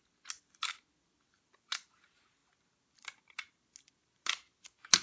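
Clear sticky tape being pulled from a hand-held tape dispenser, torn off on its cutter and pressed onto a cardboard tube: a string of short sharp clicks and rips, about seven in all, the loudest near the end.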